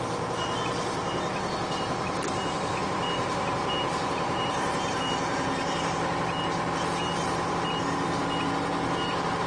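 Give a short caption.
Heavy construction vehicles working on a roadbed: a steady string of short reversing-alarm beeps over running diesel engines.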